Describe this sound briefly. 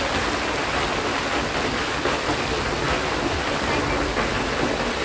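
Pond fountain jets spraying up and splashing back onto the water: a steady rushing, splashing hiss.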